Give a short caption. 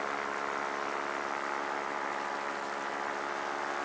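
Paramotor engine and propeller running steadily in flight. The throttle changes.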